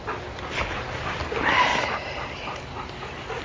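Golden retriever panting close to the microphone, with a short louder sound about one and a half seconds in.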